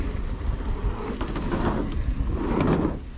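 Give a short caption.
Nukeproof Mega 290 mountain bike ridden downhill on dirt trail: steady tyre and wind rumble with frequent sharp knocks and rattles from the bike over rough ground.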